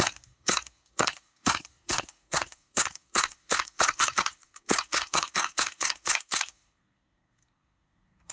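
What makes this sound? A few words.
airsoft gun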